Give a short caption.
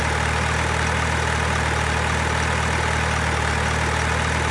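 Heavy engine idling steadily, a deep unchanging drone with no revving.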